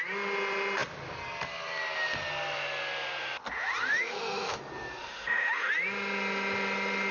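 DeWalt cordless flywheel framing nailer spinning up with a rising whine and firing nails into a wooden sill plate, four sharp shots in all, its motor winding down with a falling tone between them.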